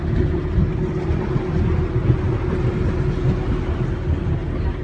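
Boat motor running steadily, a constant hum over a low rumble.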